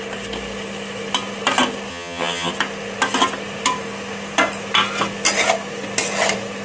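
A metal spatula scraping spice paste off a steel plate and into an aluminium kadai, then stirring wilted greens and potatoes, with irregular clinks and scrapes of metal on metal over a steady low hum.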